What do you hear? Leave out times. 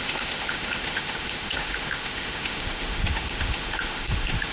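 European badger eating, with irregular small crunches and clicks of chewing over a steady hiss.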